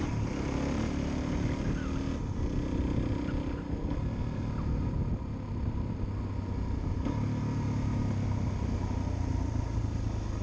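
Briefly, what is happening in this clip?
Suzuki DR-Z400's single-cylinder four-stroke engine running under way as the bike is ridden, its revs rising and falling in steps through the gears.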